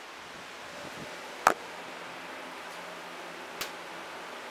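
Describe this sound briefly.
A lighter being struck to relight a gas oven's pilot light.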